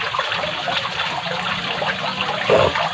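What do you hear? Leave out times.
Steady trickling and splashing of running water, with a few short knocks.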